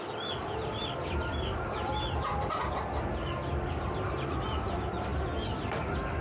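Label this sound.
chicken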